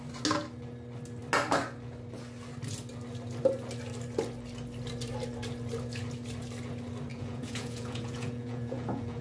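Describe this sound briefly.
Aluminium pan being scrubbed with a sponge and rinsed under a running tap in a stainless-steel sink, with a few sharp clanks of the pan. Under it, a small agitator washing machine (tanquinho) hums steadily.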